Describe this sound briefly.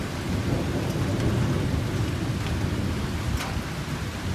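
Thunder rolling in a low rumble that slowly fades away, over the steady hiss of rain.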